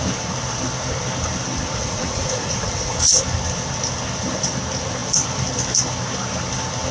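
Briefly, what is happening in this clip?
Light, scattered clicks and taps of small craft tools and plastic applicators against a board, about eight in all at irregular intervals, over a steady low room hum.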